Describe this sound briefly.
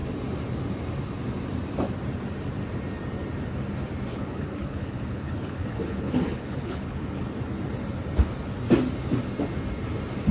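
Steady rumbling noise of a commercial Chinese gas range heating a wok of water under a bamboo steamer, with the steam running.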